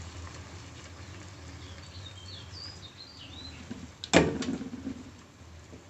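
A spatula knocks once, sharply, against a nonstick frying pan while batter is being spread, over a low hum. Faint bird chirps come through a second or two before the knock.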